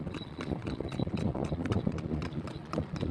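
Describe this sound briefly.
Horse's hooves clip-clopping on a paved road in a quick, high-stepping gait, a dense run of sharp hoofbeats.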